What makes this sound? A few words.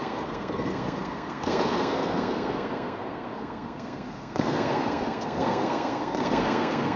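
tennis ball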